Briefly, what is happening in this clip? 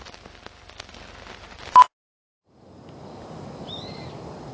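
Outdoor ambience.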